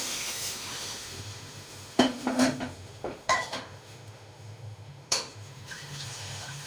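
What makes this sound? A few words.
pouring water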